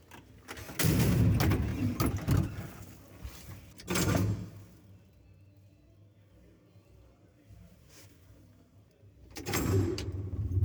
Sound effects > Other mechanisms, engines, machines
Old Elevator
Old soviet elevator that still works. Recorded with Redmi Note 12S. 00:00 - closing doors 00:06 - pressing button (single) 00:11 - pressing button and start moving 00:36 - stopping
door, open, horror, rusty, reverb, lift, elevator, close, soviet